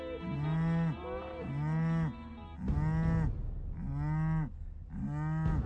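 Cattle mooing over and over: short moos that rise and fall in pitch, about one a second.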